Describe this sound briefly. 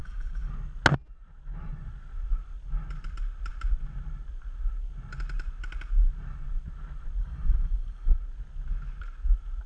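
Wind and handling rumble on a body-worn action camera as the wearer moves.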